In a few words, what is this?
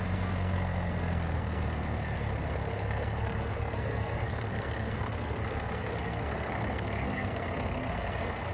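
tractor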